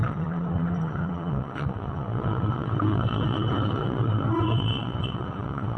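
A vehicle engine drones steadily and a horn sounds briefly about halfway through. Over it come a few light clicks and rustles of the walker's plastic tray and fabric seat being handled.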